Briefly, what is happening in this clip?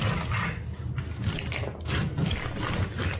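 Clear slime being squished and worked by hand, giving a dense run of sticky pops and crackles.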